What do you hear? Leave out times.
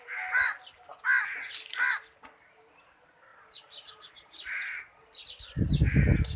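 Wild birds calling in the trees.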